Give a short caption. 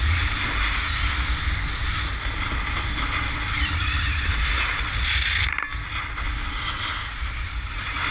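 Snowboard sliding and carving over groomed snow: a rough scraping hiss that swells and fades with each turn, with wind buffeting the microphone in low gusts.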